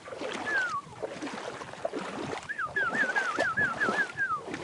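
A bird calling: a single whistled note sliding downward, then a quick run of about seven wavy whistled notes. Underneath, footsteps crunching on wet gravel as the walker comes out of the shallow water.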